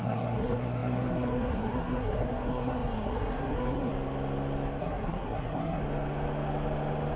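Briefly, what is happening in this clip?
Yamaha Tracer 9 GT's 890 cc inline three-cylinder engine running at road speed, heard from the rider's helmet camera with steady wind rush. Its pitch steps and glides a few times as the throttle and gears change.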